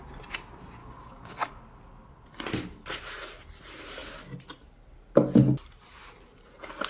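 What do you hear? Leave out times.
Packaging handled by hand: cardboard flaps, crumpled packing paper and thin plastic and tissue wrap rustling, crinkling and tearing.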